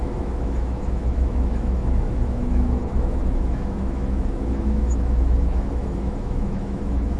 A quiet bedroom room tone with an ambient background
background, quiet, air